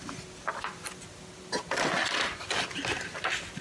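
Paper instruction sheets rustling as they are lifted and handled, in short scattered rustles with a few soft clicks, loudest a little past the middle.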